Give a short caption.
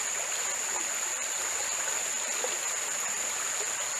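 Machete blade cutting and shaving a block of wood in short repeated strokes.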